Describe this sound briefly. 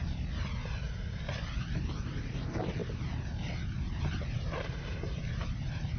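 Aircraft engine rumbling steadily: a deep, even drone with a hiss above it that slowly sweeps and swirls.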